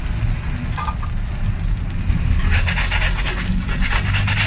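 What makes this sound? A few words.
frying food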